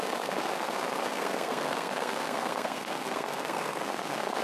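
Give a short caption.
Heavy tropical downpour falling on a flooded road and on an umbrella overhead: a dense, steady hiss of rain.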